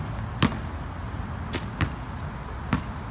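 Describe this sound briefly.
A basketball bouncing on a hard court: four sharp bounces at uneven spacing over a steady low background rumble.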